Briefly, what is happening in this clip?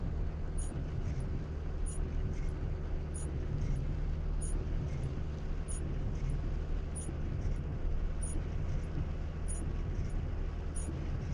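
A car driving on a wet road in the rain, heard inside the cabin: steady engine and tyre rumble.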